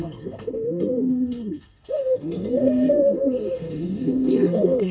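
Feral pigeon cooing over and over, angry scolding coos aimed at another pigeon, with a short break about one and a half seconds in.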